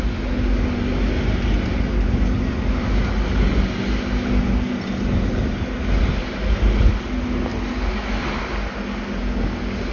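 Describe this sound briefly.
Sightseeing bus running through city traffic: a steady engine hum over a low rumble of road and traffic noise.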